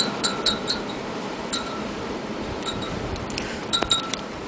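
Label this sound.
wind chime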